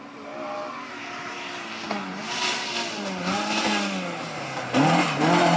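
Rally car coming through a tarmac stage, its engine revving hard: the pitch climbs and drops sharply several times at the gear changes. It grows louder as it approaches and is loudest from about four and a half seconds in as it passes close by.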